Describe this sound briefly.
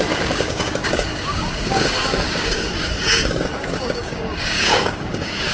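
Outdoor riverbank ambience: scattered voices of people working and wading, over a steady low rumble.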